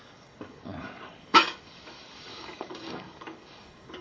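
A hand truck's metal frame gives one sharp clank about one and a half seconds in as it is set down, followed by faint rustling and shuffling.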